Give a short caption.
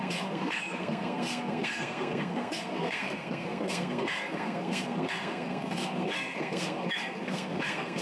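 Heavy forging machinery running: a steady hum with frequent sharp metallic clanks and knocks at irregular intervals.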